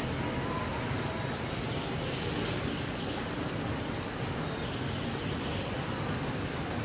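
Steady low rumbling outdoor background noise, even in level throughout, with no clear single event.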